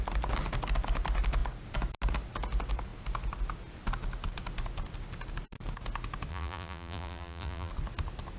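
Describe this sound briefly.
Typing on a TVS Champ Plus membrane keyboard: a dense, continuous run of key-press clicks from fast two-handed typing.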